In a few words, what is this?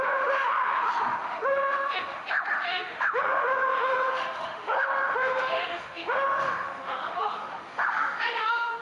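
dog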